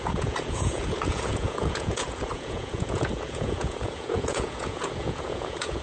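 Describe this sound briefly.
Toy packaging being cut open and handled: scattered sharp snips and clicks of scissors through cardboard and plastic.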